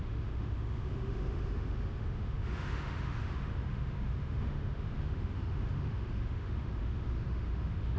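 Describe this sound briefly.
Steady low engine drone of a motorcycle riding slowly through street traffic.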